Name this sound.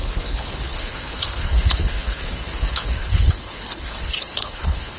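rifle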